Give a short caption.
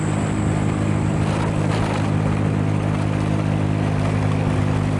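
Heavy vehicle engines running close by in slow road traffic.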